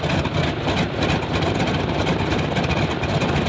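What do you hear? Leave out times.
Stinson L-1's nine-cylinder Lycoming radial engine being started. The starter whines up to a steady pitch.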